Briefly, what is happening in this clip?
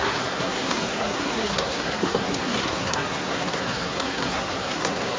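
Steady rain falling on wet concrete and puddles: a continuous hiss scattered with small drop ticks.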